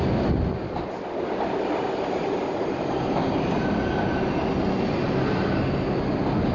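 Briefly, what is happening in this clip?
New York City subway R62 train pulling into an underground station: a steady loud rumble of wheels on rail with a constant hum.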